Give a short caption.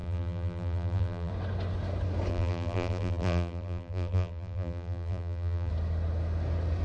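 Heavy diesel engine of earthmoving machinery running steadily with a deep rumble.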